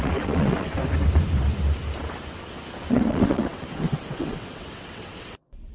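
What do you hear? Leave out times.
Heavy rain pouring, with low rumbles of thunder.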